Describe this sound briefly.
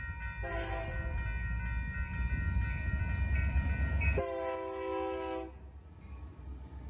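Union Pacific freight train's diesel locomotives sounding their horn at a grade crossing.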